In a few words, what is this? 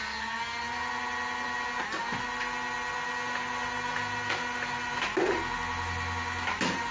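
toy dart gun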